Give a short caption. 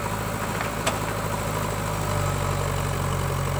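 Backhoe loader's diesel engine running steadily.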